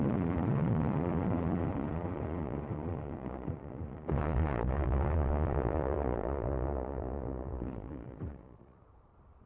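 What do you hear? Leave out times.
Battle sound of artillery shell bursts and gunfire.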